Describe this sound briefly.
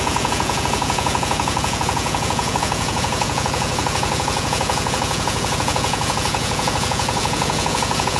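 Stationary single-cylinder diesel engine running steadily and driving a band-saw mill.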